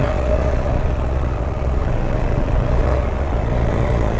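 Motorcycle engine running steadily at low revs as the bike rolls slowly at walking pace.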